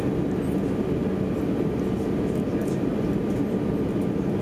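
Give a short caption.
Steady cabin roar of an Airbus A320 on approach, heard inside the cabin by the wing: engine and airflow noise with a low, even hum.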